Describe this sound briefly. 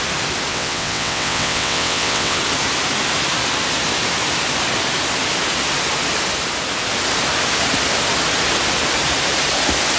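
Steady, even rush of falling water from a branching waterfall about 22 m high.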